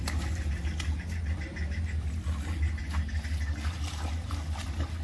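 A steady low rumble with a few faint ticks.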